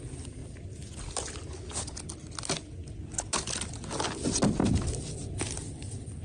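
Knocks and thuds of weathered wood being handled as a rotten bench stump end is tipped over: a few sharp knocks scattered through, the loudest a close pair about four and a half seconds in, over a steady low rumble.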